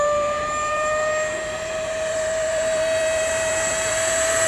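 The 70mm 12-blade electric ducted fan of an RC jet on 6S power, throttled up at the start into a steady high-pitched whine. The whine grows louder toward the end as the jet comes in on a fast pass.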